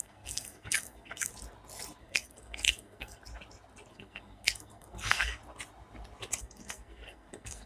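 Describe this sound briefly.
Close-miked eating sounds: a rapid series of wet clicks and smacks from chewing, with fingers squishing rice and curry together on the plate.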